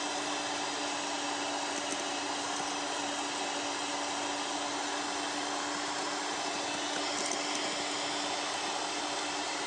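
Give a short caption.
Kenwood electric hand mixer running steadily at one speed, its beaters whipping egg whites in a stainless steel bowl: a steady motor whine over one held hum.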